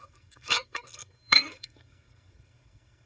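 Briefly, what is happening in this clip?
Light taps and clinks of small hard parts being handled on a desk.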